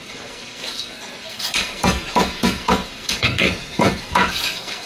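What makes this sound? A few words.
hammer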